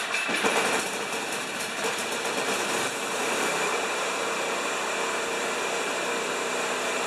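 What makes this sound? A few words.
snowblower engine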